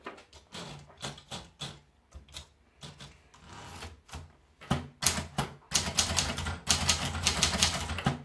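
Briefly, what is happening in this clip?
Triumph Tippa portable manual typewriter. First come softer, scattered clicks as paper is fed in.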